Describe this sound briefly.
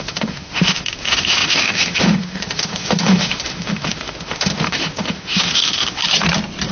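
Rustling, scraping and light knocking from hands handling split banana-trunk slabs and a bamboo frame. Irregular small taps run throughout.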